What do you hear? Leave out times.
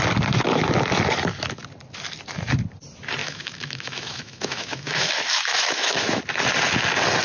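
Paper handling.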